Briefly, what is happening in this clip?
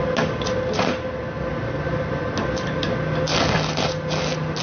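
Stick (MMA) arc welding with a 2.6 mm electrode at about 60 A from a MultiPro MMA 120 IGBT inverter welder on a 900-watt household supply. A few scratches strike the arc.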